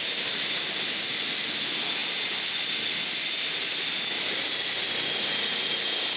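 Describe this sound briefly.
Steady high-pitched hiss of workshop background noise with a faint whistle that wavers slightly in pitch.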